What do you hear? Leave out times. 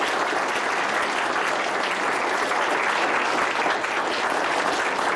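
Audience applauding.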